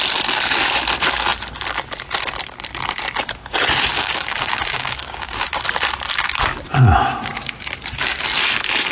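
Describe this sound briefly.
A sealed plastic bag of £2 coins crinkling and tearing as it is pulled open.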